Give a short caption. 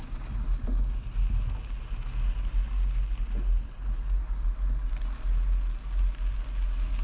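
Wind buffeting the microphone with a steady low rumble of a bicycle ride.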